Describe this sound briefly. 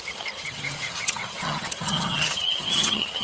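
Young mountain gorillas giving low grunts and a drawn-out low hum, with light clicks and rustles of movement through grass.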